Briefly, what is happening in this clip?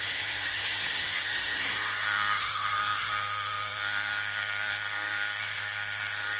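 Gold cordless hair clipper running with a steady buzz as it cuts a child's hair short.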